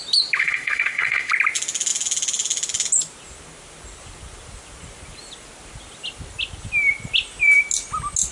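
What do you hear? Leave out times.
Thrush nightingale singing.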